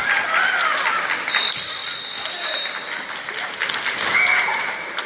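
Kendo fencers' kiai: high, drawn-out shouts near the start and again near the end, with scattered sharp clacks and taps of bamboo shinai and feet on the wooden floor, over hall noise. A thin high steady tone sounds for about a second and a half in the middle.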